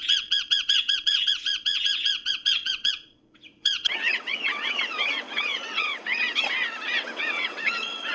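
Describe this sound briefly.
A string of short animal-sound clips cut one after another, each stopping suddenly.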